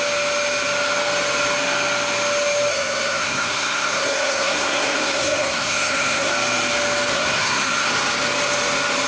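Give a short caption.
Dyson DC07 upright vacuum cleaner running on carpet: a steady motor whine over the hiss of rushing air as it picks up scattered dry debris.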